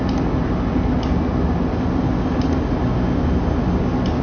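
Computer mouse clicking four times at uneven intervals over a steady low hum of room or equipment noise.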